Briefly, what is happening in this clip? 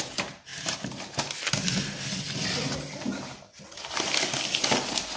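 Plastic blind bag packets rustling and crinkling as they are handled and pulled from a plastic basket, in stretches broken by short pauses.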